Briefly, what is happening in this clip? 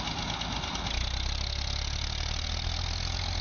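Massey Ferguson 240 tractor's three-cylinder diesel engine running under load as it pulls another tractor on a chain.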